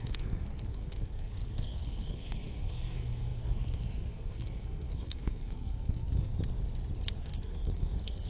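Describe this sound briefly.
Campfire crackling.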